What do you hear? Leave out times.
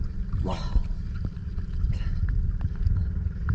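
Sea water lapping and sloshing close to a microphone held at the waterline, with a steady low rumble.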